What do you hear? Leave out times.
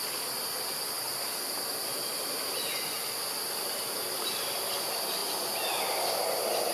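Steady high-pitched drone of forest insects.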